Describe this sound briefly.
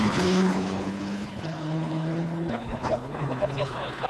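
Rally cars driven flat out on a stage, their engines revving hard. The engine note repeatedly climbs and drops as gears are changed. The sound cuts abruptly between several passing cars.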